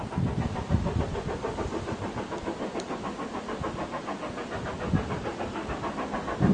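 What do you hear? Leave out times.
BR Standard Class 4 2-6-0 two-cylinder steam locomotive working hard up a steep 1 in 49 gradient. Its exhaust beats come in a rapid, even rhythm and grow steadily louder as it approaches.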